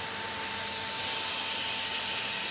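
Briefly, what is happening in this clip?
Vertical hydraulic baler's power unit, an electric motor driving the hydraulic pump, running steadily with a whine and hiss as the pressing platen is raised off the bale.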